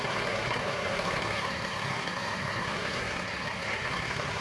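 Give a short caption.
Caterpillar 3126B six-cylinder turbo diesel of a Sterling LT7501 dump truck idling steadily, heard close up at the open engine bay. The seller lists the engine as running rough.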